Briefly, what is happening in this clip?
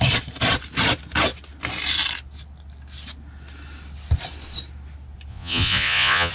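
A book page being torn out along a metal straightedge, in a run of short rasping pulls, a pause.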